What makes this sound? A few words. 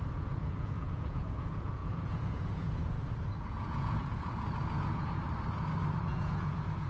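fire truck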